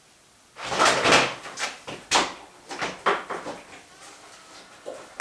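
A string of irregular knocks and clatters of a motorcycle's plastic fuel tank and fittings being handled and pushed into place on the frame, starting about a second in.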